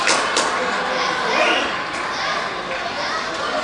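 A few voices shouting and cheering a goal in a near-empty football stadium, with two sharp claps in the first second.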